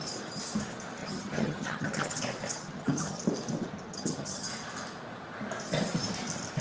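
Two small dogs play-wrestling on a hardwood floor: short dog grunts and whimpers mixed with irregular bouts of scuffling and scrabbling, coming in clusters about once a second.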